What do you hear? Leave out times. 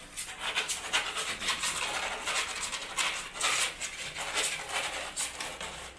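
Kittens' claws scratching and scrabbling on cardboard box walls as they climb.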